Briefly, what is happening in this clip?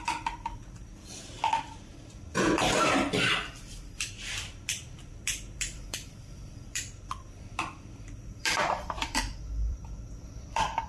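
A metal utensil clinking and scraping against a ceramic plate while stirring yogurt raita: a run of sharp clicks, some ringing briefly.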